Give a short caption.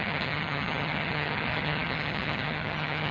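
Subway train running on its track: a steady rumble.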